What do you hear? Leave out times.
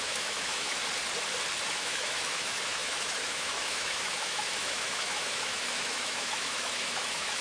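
Small forest stream running over rocks, with water falling down a rock face in a small cascade.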